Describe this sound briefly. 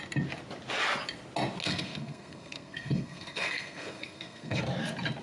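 Steel G-clamps being handled and screwed tight onto a wooden batten on a wooden workbench: a run of irregular clicks, knocks and clatters of metal against wood.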